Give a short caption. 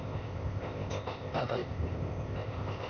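Kintetsu 3200 series electric train heard from inside at the car end while running at speed: a steady rumble of wheels on rail with several irregular clicks over rail joints, under the hum of the car's air conditioning.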